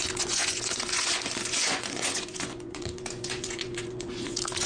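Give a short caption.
Foil trading-card pack wrappers being torn open and crinkled by hand, pack after pack, in irregular bursts of rustling.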